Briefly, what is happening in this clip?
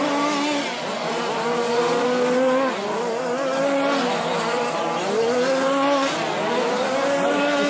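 Several radio-controlled short course trucks racing together, their motors making overlapping tones that rise and fall as they accelerate and slow through the corners.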